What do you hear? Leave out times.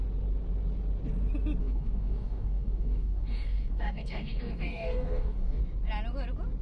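Steady low rumble of a car's engine and tyres heard from inside the cabin of the moving car.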